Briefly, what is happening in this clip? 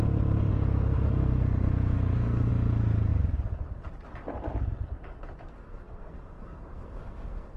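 Dirt bike engine running loudly under throttle with its pitch slowly sinking.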